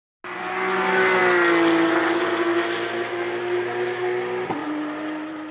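Race car engine running at high revs with a steady, slightly falling note. It cuts in abruptly just under half a second in and fades out at the end, with a short click about four and a half seconds in.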